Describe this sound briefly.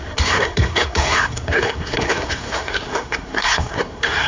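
Close-miked eating of black bean sauce noodles: noodles slurped and chewed, with chopsticks scraping and clicking on a wooden plate.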